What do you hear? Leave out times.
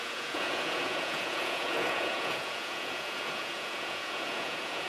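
Car driving along a road, heard from an in-car camera: steady road and tyre noise.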